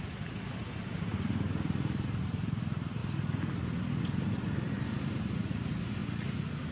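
Steady outdoor background noise: a low rumble that swells about a second in and stays, over a constant high hiss, with a couple of faint ticks.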